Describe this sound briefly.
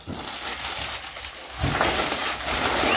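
Deflated plastic inflatable bunny toys crumpling and crinkling as they are bundled up and handled, in irregular rustling bursts.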